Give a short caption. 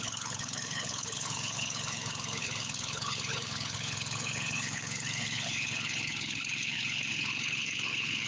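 Power weeder's small single-cylinder engine running steadily under load as it tills a flooded paddy field.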